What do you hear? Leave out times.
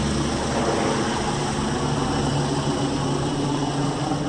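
MBB Bo 105 helicopter, with twin Allison 250-C20B turboshaft engines and a four-blade main rotor, flying overhead and away: steady rotor and engine noise with a thin high whine, fading gradually.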